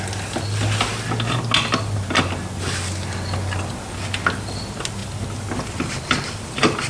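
Ratchet wrench on an extension running down a brake master cylinder mounting nut: a handful of scattered clicks and light metal taps. A steady low hum stops about three and a half seconds in.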